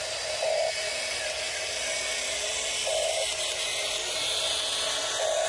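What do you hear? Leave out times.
Huina radio-controlled bulldozer's small electric drive motors and gearboxes whining in short spurts, starting and stopping again and again as it is driven over gravel, over a steady higher hiss.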